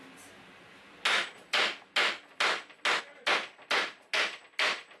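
A hammer strikes the wood inside a kitchen base cabinet to knock the cabinet apart for demolition. The blows start about a second in and come in an even rhythm of about two a second, ten of them.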